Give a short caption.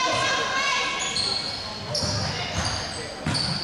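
Sneakers squeaking on a hardwood gym floor again and again, with a basketball being dribbled and players' voices calling, all echoing in a large gym.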